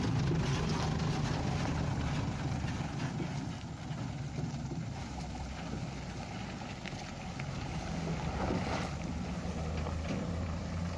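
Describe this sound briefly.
Diesel engine of a loaded light dump truck pulling away along a dirt track, loudest as it passes close by and fading steadily as it drives off into the distance.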